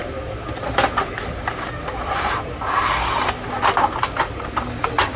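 Cardboard box and clear plastic blister tray handled: scattered clicks, taps and rustles as the tray slides out and is set down. Faint, short low coos repeat underneath, typical of a dove or pigeon cooing in the background.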